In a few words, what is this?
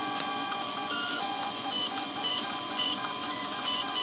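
3D printer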